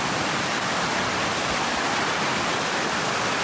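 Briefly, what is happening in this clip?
Mountain creek rushing over rocks, running high with snowmelt.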